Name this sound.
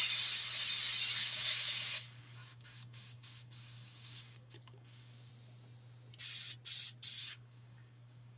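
airbrush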